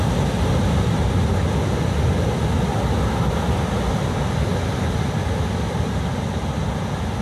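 Steady road and engine noise inside a moving camper van's cabin, an even rumble with a hiss above it.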